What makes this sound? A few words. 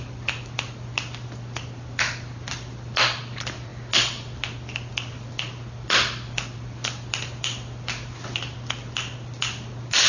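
finger snapping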